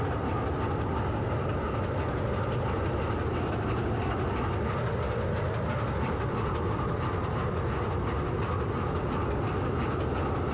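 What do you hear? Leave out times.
Bizon Z056 combine harvester running steadily at working speed while harvesting triticale: a loud, unchanging rumble of the diesel engine and threshing machinery.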